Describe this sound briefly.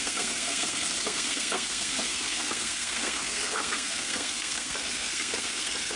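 Bicycle rear wheels spinning in a muddy puddle, throwing off a steady spray of water that hisses and splatters.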